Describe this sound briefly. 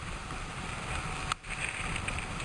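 Wind buffeting the camera microphone and skis hissing through snow during a fast downhill run, with a few sharp knocks.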